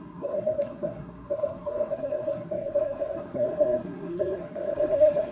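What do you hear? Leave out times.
Morse code sidetone from an HF transceiver: a single steady beep keyed on and off in dots and dashes, the sign that the rig is transmitting CW into the 500 W linear amplifier under test.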